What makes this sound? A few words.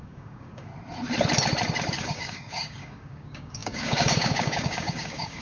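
lawn mower engine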